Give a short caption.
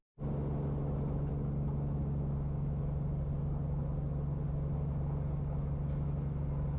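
Straight-piped Cummins diesel of a Peterbilt 379 semi running steadily at highway speed, a deep even exhaust drone.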